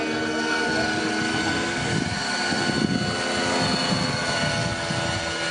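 Radio-controlled model helicopter flying past, its motor and rotors giving a steady whine of several held tones that shift slightly in pitch. A low fluttering swells up in the middle as it passes close.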